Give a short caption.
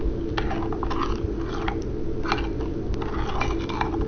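A metal utensil stirring a thick gochujang chili-paste sauce in a ceramic bowl: irregular wet squishing and scraping strokes.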